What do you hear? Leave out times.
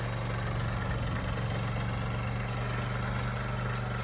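Walk-behind cultivator with a ridging plough attachment, its small engine running steadily while the ridger throws soil into ridges.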